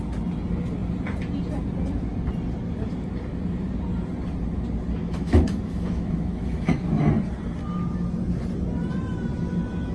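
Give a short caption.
Steady low hum of a hospital room.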